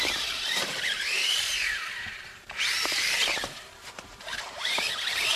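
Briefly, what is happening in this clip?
Traxxas Slash RC truck's electric motor whining as it is throttled, its pitch rising and falling in repeated sweeps several times.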